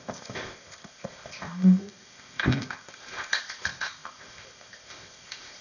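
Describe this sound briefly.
Chewing of chewy sour candies, with small clicks and knocks as fingers pick candies out of ceramic ramekins on a hard table.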